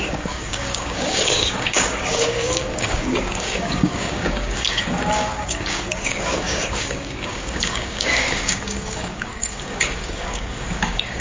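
Close-miked mouth sounds of a person eating macaroni soup from a spoon: chewing and wet mouth noises, with many short sharp clicks scattered throughout.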